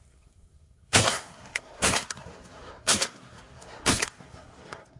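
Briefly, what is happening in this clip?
Shotguns firing at flushing ducks.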